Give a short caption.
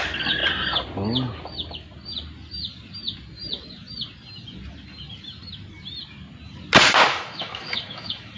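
Two shots from a homemade PVC gas gun styled on an M24 sniper rifle, each a single sharp pop.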